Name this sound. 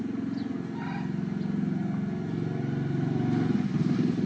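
engine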